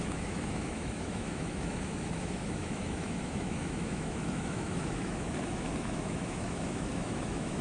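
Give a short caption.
Floodwater pouring over a dam's weir and churning through the channel below: a steady rush of water that does not let up.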